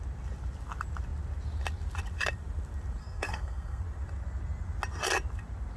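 Scattered sharp clicks and snaps, about eight of them, the loudest a quick double snap near the end, over a steady low rumble.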